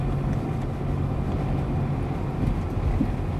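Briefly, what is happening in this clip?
Car engine and tyre noise heard from inside the cabin: a steady low engine hum over road rumble.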